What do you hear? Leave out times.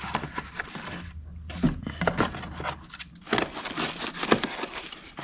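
Packaging being handled: rustling and scraping as a hand rummages in a molded pulp cardboard tray and brushes a plastic bag, with irregular small clicks and crinkles.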